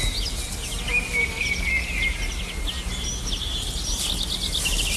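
Small songbirds chirping and calling over quiet woodland ambience, with a quick run of chirps about four seconds in.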